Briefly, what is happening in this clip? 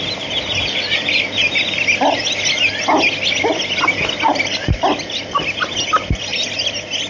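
A brood of chicks peeping constantly in dense high chirps as they feed.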